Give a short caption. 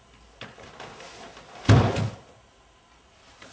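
Barefoot karate kata: bare feet stepping and sliding on the dojo floor and the karate uniform swishing with each movement.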